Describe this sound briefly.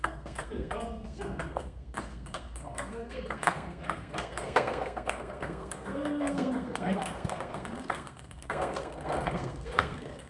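Table tennis balls being hit and bouncing in a fast multiball drill.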